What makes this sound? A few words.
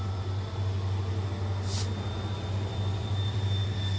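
freight train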